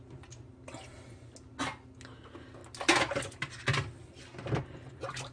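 Hand working in the wet sump of a Miele dishwasher: water splashing and plastic parts knocking in short, irregular bursts as the non-return valve and filter are fitted back in place.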